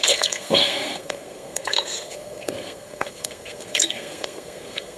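Skinned gophers lowered by hand into a pot of water: soft wet splashes and handling noise, with a few sharp clicks scattered through.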